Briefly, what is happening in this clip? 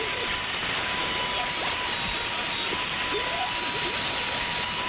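DeWalt jobsite table saw running, a steady high motor whine over a rush of noise, shifting abruptly a few times.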